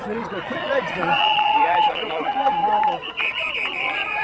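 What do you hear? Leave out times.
Sideline spectators shouting and cheering during a football play, several voices overlapping.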